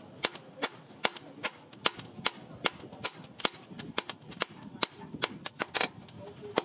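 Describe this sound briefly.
Hand hammer forging a red-hot steel blade, cut from a motorbike sprocket, on a steel post anvil.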